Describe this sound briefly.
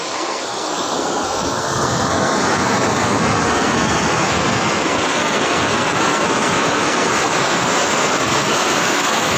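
Sea surf breaking and washing up a sandy beach.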